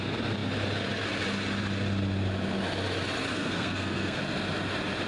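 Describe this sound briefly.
Northern Rail diesel multiple unit's underfloor diesel engines running as the train pulls out and passes, a loud steady low drone with the noise of the train running over the track.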